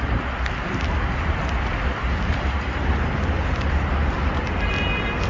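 Outdoor city-square ambience: a steady wash of distant traffic and people, under a heavy, uneven low rumble. A brief pitched sound rises out of it about four and a half seconds in.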